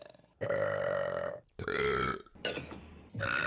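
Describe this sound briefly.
A woman burping over and over: more than a dozen burps, some short and some long and drawn out, with brief pauses between them.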